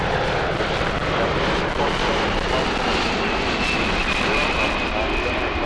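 Four-engine Boeing 747-400 freighter's jet engines running loud and steady as it lands, with a thin high whine that comes in about halfway through and falls slightly in pitch near the end.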